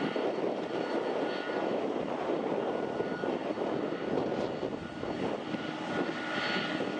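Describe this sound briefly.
Boeing 767-322ER's twin jet engines at taxi idle.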